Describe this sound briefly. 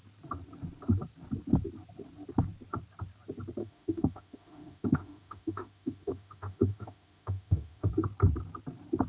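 Wet prawn net being hauled hand over hand into a small fibreglass boat: irregular knocks, patters and slaps of net and water against the hull and deck.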